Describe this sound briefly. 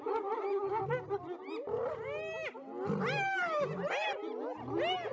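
Overlapping animal calls: many high cries that slide up and down, repeated throughout, over low growls that come and go.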